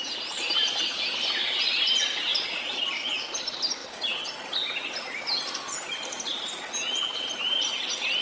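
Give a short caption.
Many birds chirping and calling in a dense, overlapping chorus over the steady rush of a waterfall.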